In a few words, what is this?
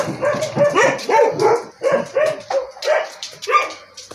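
dog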